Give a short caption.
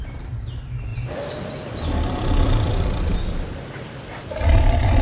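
Tiger growling low, in two stretches.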